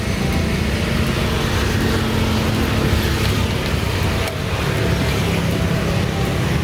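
Steady motor-vehicle engine noise from road traffic: a loud, continuous low rumble.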